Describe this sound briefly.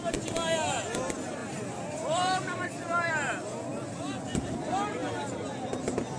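Crowd of many voices calling out at once and overlapping, pitches rising and falling, over a noisy hubbub. A few sharp cracks cut through.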